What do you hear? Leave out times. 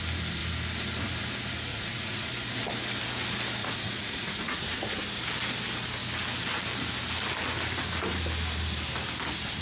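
Fish fillets frying in butter in a hot pan: a steady sizzle with many sharp crackles and clicks scattered through it. A low hum sits under it for most of the time.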